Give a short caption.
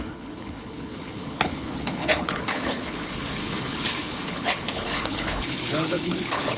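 A long knife chopping fried pieces on a wooden tree-stump block.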